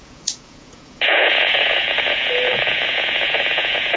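A click, then about a second in a Baofeng UV-28 handheld's speaker opens with about three seconds of hiss from the repeater answering a radio check, with a brief faint tone partway through. The hiss cuts off sharply as the squelch closes: the radio has reached the repeater.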